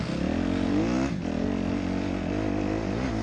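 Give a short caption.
250cc four-stroke single-cylinder motocross bike engine heard from on the bike while riding, its revs rising and falling over and over.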